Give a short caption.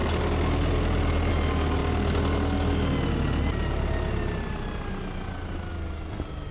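Diesel farm tractor engines running and revving under load, the Deutz-Fahr Agroplus 85 with its front loader levelling and compacting a corn silage heap and the New Holland TN70DA tipping a trailer of chopped corn.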